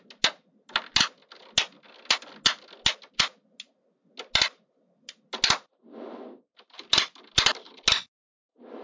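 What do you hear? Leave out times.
Small neodymium magnet balls clicking sharply as they snap together and are pressed into place, in irregular runs of clicks.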